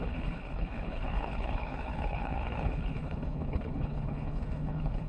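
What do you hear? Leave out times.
Motorbike cruising at road speed: steady wind rush on the bike-mounted camera's microphone over the engine and tyre noise.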